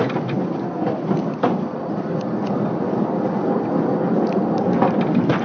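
Mine train rolling along its rails: a steady rumble with irregular clicks and knocks from the wheels on the track.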